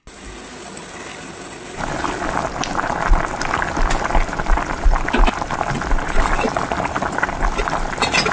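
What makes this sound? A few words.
boiling milk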